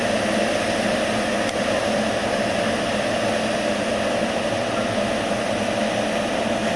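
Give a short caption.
Vintage Sydney 'Red Set' electric train.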